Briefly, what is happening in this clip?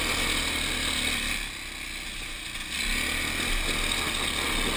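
Hammerhead 250cc go-kart engine running hard while the kart drifts on gravel.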